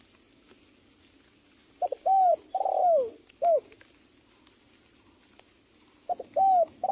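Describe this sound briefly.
Spotted dove cooing.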